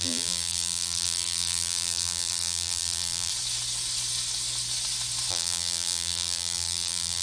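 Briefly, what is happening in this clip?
Butter and pancake batter sizzling in a hot nonstick frying pan.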